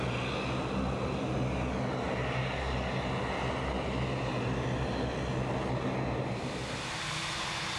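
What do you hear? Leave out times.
Boeing 777-300's twin jet engines at takeoff power, a steady deep rumble with a layered whine that shifts in pitch as the airliner lifts off and climbs away.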